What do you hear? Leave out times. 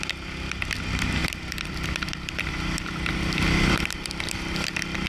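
Ducati Hypermotard's L-twin engine on the move.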